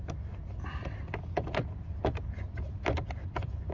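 Screwdriver backing a Phillips screw out of a car door trim panel: a string of irregular sharp clicks as the tool turns in the screw head.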